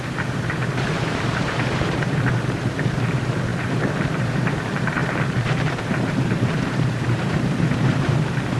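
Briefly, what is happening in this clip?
Large building fire burning.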